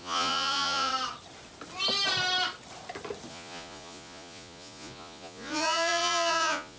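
Zwartbles lambs bleating: three separate calls about a second long each, the last one the loudest.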